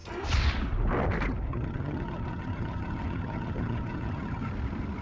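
A body plunging into water with a rushing splash about half a second in and a second smaller surge just after. Then a steady low, muffled rumble, heard as if from under the surface.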